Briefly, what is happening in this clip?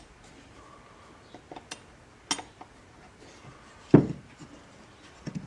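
Hammer knocking the parking-brake lever into place on a new rear drum brake shoe: a couple of sharp metal blows.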